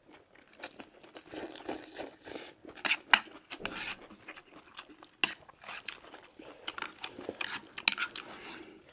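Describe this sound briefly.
Close-up eating sounds: noodles slurped in several loud sucks, with steady chewing and crunching of food between them.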